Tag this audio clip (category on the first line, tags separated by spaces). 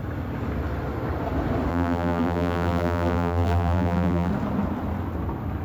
Sound effects > Vehicles
vehicle transportation